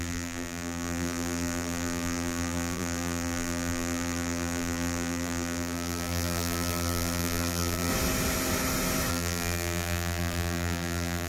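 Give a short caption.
Mori Seiki NT3100 CNC turning center running, its tilting milling head moving under power: a steady mechanical hum with a low whine.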